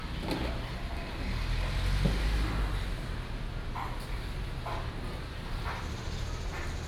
太麻里街74-78號, Tavualje St., Taimali Township - Small town street
Morning street, Traffic sound, Bird cry, Seafood shop, Small town street
Binaural recordings, Sony PCM D100+ Soundman OKM II
Taitung County, Taiwan, 13 April 2018